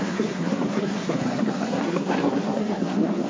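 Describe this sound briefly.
Honda 90 outboard motor driving a speedboat at speed, a loud steady drone mixed with rushing water against the hull. Wind buffets the microphone.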